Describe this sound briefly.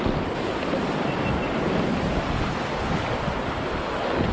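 Whitewater rapids rushing and splashing around a kayak running down the river.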